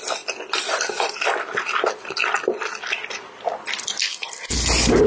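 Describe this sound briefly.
Close-miked slurping and chewing of black bean noodles (jjajangmyeon): wet smacking, sucking and clicking mouth noises in an irregular stream.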